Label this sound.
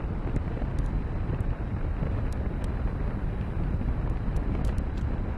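car wind noise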